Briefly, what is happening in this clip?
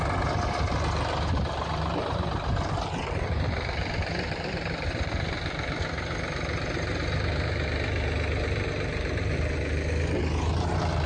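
Diesel tractor engine running steadily.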